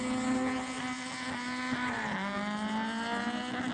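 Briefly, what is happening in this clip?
Competition car's engine running at high revs, its pitch held nearly steady.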